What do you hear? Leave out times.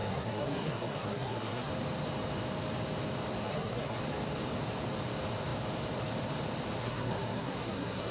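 Steady cabin noise of an Embraer 175 climbing out after takeoff: its wing-mounted GE CF34 turbofans running at climb power with rushing airflow, under a steady two-note hum.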